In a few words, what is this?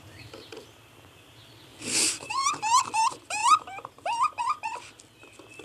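cow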